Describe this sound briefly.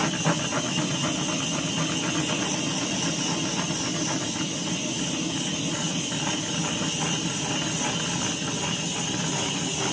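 Handheld butane gas torch burning with a steady hiss, its flame passed over wet acrylic pour paint to pop surface bubbles.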